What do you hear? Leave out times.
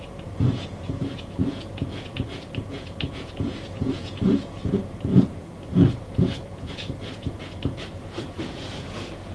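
Short, irregular scratchy strokes of a soft pastel stick dabbing small flower petals onto sanded pastel mat.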